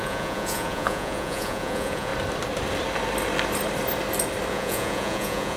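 Steady outdoor background hum of distant traffic, with faint high chirps now and then.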